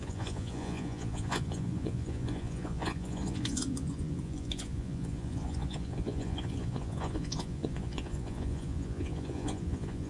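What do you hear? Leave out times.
A person chewing a soft persimmon rice cake.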